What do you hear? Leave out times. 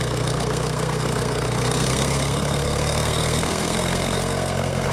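Nuffield tractor's engine running steadily under way, first heard from on the tractor itself.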